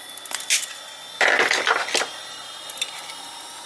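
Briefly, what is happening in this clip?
Small metal clicks and scrapes as pliers and a screwdriver work at the sheet-metal frame and plastic parts of a Ranco K59 fridge thermostat.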